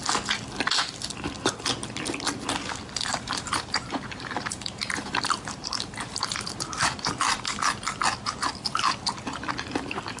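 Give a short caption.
Shrimp being peeled by hand and eaten close to the microphone: shells cracking and clicking, with wet biting and chewing.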